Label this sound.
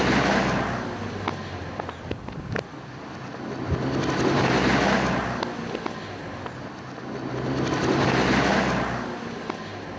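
rushing noise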